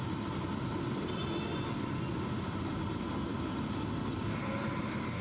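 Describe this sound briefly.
Cireng dough frying in a wok of hot oil: a continuous sizzle and bubbling over a steady low rumble.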